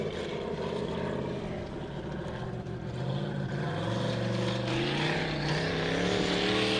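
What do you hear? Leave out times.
Formula Offroad buggy's engine at full race power, revving hard.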